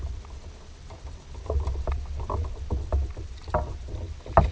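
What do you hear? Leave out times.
Kayak being paddled: bouts of paddle strokes in the water with knocks and clicks, separated by quieter pauses.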